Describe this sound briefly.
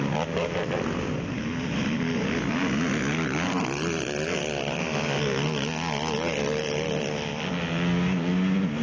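Race ATV engine revving hard under load, its pitch climbing and dropping again and again as the throttle is worked.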